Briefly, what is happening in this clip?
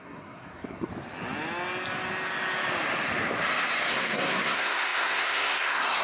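Radio-controlled model airplane's motor and propeller whining as the plane takes off along the runway and passes close.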